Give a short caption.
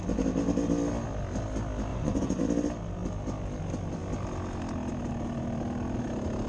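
Dirt bike engine heard from on board as it is ridden along a wooded singletrack, the throttle opened and closed repeatedly so the pitch rises and falls.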